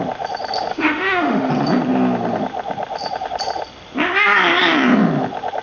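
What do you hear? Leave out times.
Bengal kittens yowling while they wrestle: three long, wailing cries that fall in pitch, the first the loudest, with a rapid pulsing growl between them.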